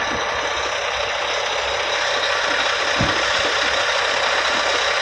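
Truck engine held at raised revs to drive the air blower that pressurises a dry bulk trailer for unloading. It makes a loud, steady rushing drone, with one soft thump about two and a half seconds in.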